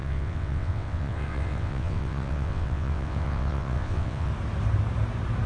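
City street traffic: vehicle engines running in a steady low rumble, with one engine's hum growing a little louder and higher about four and a half seconds in.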